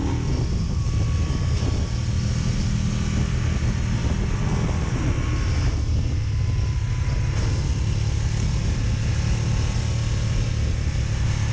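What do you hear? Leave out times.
Aprilia Tuono motorcycle engine running hard under a riding-speed wind rush, its revs climbing and dropping through the gears and bends.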